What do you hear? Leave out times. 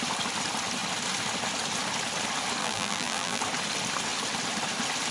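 Small rocky mountain stream splashing and gurgling as it cascades over boulders in a short waterfall, a steady rushing of water.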